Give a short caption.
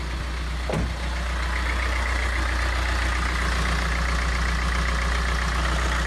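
Mitsubishi Space Star's F9Q 1.9-litre turbodiesel idling steadily.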